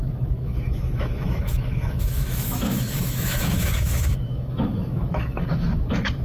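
A hand float rubbing along the edge of a coated foam panel: a hissing scrape lasting about two seconds, starting about two seconds in, then a few short scrapes and taps. A steady low rumble runs underneath.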